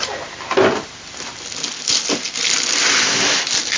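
Cardboard packaging and a plastic bag being handled: a single sharp cardboard knock about half a second in, then small clicks and the crinkling rustle of the plastic bag wrapped around the cleaner as it is pulled at.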